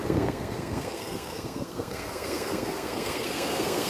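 Beach wind buffeting the phone's microphone together with surf washing on the shore, a rough rushing noise that swells near the start and again toward the end.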